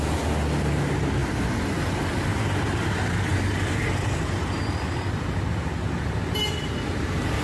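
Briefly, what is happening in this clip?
Road traffic: a steady rumble of engines and tyres.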